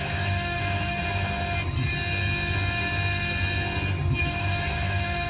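IC grinding machine's high-speed spindle running steadily as it grinds the memory chip off an iPhone 6S logic board: a steady whine of several tones over a low rumble. The sound dips briefly about every two seconds.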